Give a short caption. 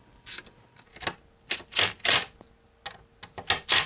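Scattered light clicks and taps of hardware being handled against a wooden cabinet door: a metal bar pull and an impact driver's bit knocking and rattling as the pull is lined up.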